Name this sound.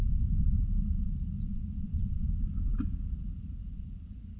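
rumble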